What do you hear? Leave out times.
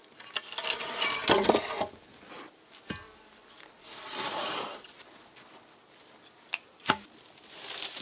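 Honeybees buzzing around the open hives, with rustling, scraping and a few sharp knocks and clatters as wooden hive boxes and gear are handled and moved about.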